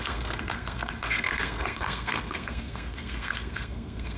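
Pages of a hardcover picture book being turned and handled: a run of faint paper rustles and crinkles, most of them in the first half.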